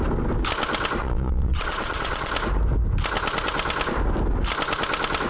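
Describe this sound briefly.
A Model 1914 Lewis gun firing .303 rounds in fully automatic fire.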